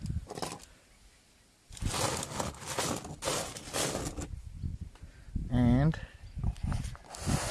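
Gravel of sapphire-bearing wash being spread out by hand across a flat sorting table, the stones clicking and scraping against each other and the table top. A few sharp clicks come first; after a short pause, a longer stretch of grinding and scraping follows as the pile is pushed flat.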